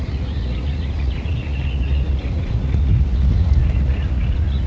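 Riverside ambience: faint birdsong with short chirps over a low, steady rumble.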